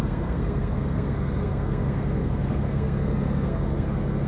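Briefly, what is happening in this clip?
Peterbilt 579 semi-truck's diesel engine and road noise droning steadily inside the cab while cruising on the highway.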